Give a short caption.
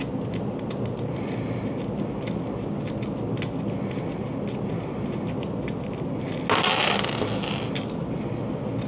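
Small metal camera-cage parts and screws being handled on a wooden desk: light clicks and taps throughout.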